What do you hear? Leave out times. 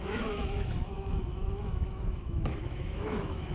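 Mountain bike coasting: the rear freehub buzzes in a steady tone while the tyres roll over dirt, with heavy wind rumble on the microphone and a few brief bumps.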